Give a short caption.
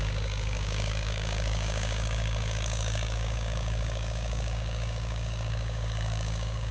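Old Belarus MTZ tractor's diesel engine running steadily under load while pulling a rotary tiller through the soil.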